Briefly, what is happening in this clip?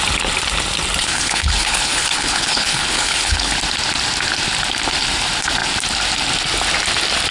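Egg-white batter balls sizzling and crackling in hot oil in a cast-iron frying pan, the frying growing busier and a little louder as more balls are dropped in.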